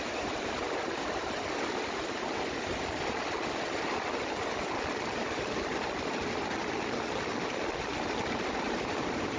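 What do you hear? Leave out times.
A river in flood, swollen by heavy rain and running muddy through a rocky gorge, rushing in a steady loud noise of churning water.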